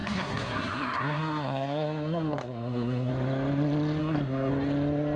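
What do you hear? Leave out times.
Toyota rally cars' engines revving hard on a hill-climb run, the note climbing and dropping again and again as they change gear.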